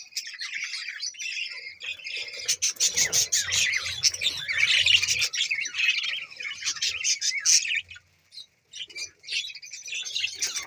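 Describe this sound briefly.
A flock of budgerigars chattering: a dense, continuous mix of quick chirps and warbles.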